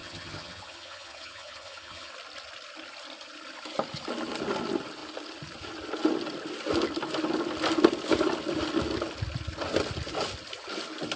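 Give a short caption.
Water pouring steadily into a 6-inch highbanker's hopper and running down its sluice.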